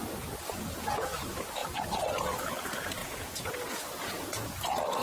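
Hot water poured from a cast-iron kettle into metal camp mugs, with a few sharp metallic clicks and knocks as the kettle and mugs are handled.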